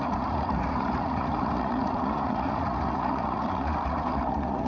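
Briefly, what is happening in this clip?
Steady rushing noise of wind and movement on a running runner's action-camera microphone, its upper hiss dropping away briefly a few times.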